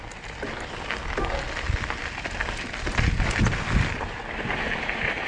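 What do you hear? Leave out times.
Mountain bike tyres rolling over a rocky dirt and gravel trail, with a steady crunch and many small clicks and rattles from the bike over bumps.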